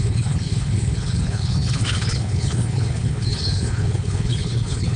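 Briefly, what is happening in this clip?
A steady low hum, even in level throughout, with faint scattered high chirps above it.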